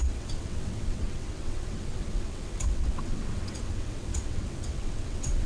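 Several sparse, irregular clicks of a computer mouse while an adjustment brush is worked over a photo in Lightroom, over a steady low hum.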